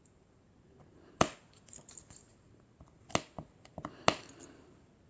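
Irregular sharp clicks of square resin diamond-painting drills being set with a drill pen onto the sticky canvas: a loud click about a second in, a quick run of small clicks just after, then more spaced single clicks.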